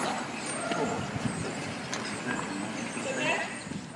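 Outdoor tennis court ambience: faint distant voices, a sharp knock right at the start, and a few fainter scattered knocks of tennis balls.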